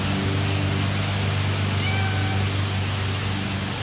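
A short, faint animal call lasting about half a second, about one and a half seconds in, heard over a steady low hum.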